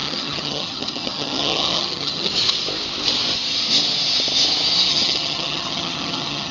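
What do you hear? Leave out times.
Trials motorcycle engine, heard from the bike being ridden. It revs up and down through the course.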